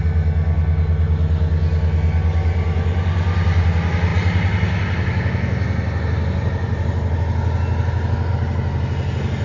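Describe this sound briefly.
Diesel train engine running steadily at low revs, a deep even throb with no change in speed.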